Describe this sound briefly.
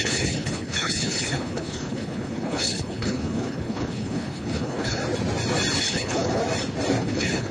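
Diesel locomotive running at speed, heard from inside its cab: a steady heavy rumble of engine and wheels on the rails.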